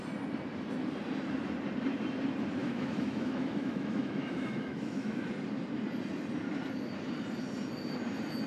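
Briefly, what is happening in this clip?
BNSF intermodal freight train's cars rolling past, a steady loud rumble and rattle of wheels on rail.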